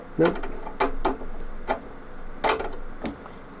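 A small screwdriver and its metal Torx bits clicking, about six sharp separate clicks spread over a few seconds, as different bit sizes are tried and swapped for the screw.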